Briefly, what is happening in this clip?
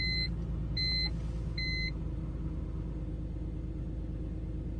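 2005 BMW 325i E46's M54 straight-six being started.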